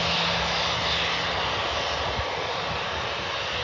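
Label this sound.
jet engine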